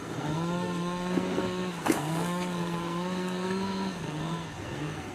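A small engine runs at a steady pitch in two stretches, broken by a sharp click about one and a half seconds in, then dies away.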